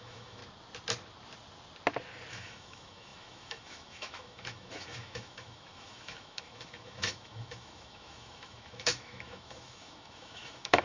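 Sewer inspection camera's push cable being pulled back out of the pipe: irregular clicks and knocks, a few of them sharp and loud, over a faint steady hum.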